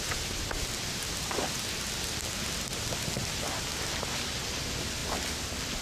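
Tinder bundle burning in open flame on bare ground, crackling sharply now and then over a steady rushing noise.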